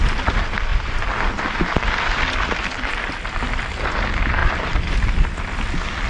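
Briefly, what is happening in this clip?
Mountain bike rolling down a dry, gritty dirt trail: tyres crackling and crunching over grit and small stones, with scattered small knocks from the bike, over a low rumble of wind buffeting the microphone.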